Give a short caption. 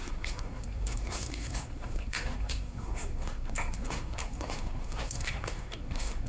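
Close-miked eating sounds: chewing and crunching mouthfuls of curd rice with fried vegetable sides, eaten by hand, with many sharp wet clicks of mouth and food.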